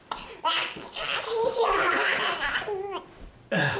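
A toddler laughing in repeated bursts, loudest around the middle.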